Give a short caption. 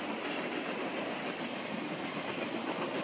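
Freight train cars rolling past at close range: steady, loud noise of steel wheels running on the rails.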